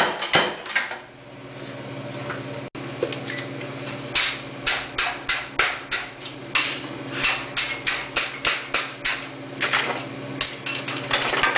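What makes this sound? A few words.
hammer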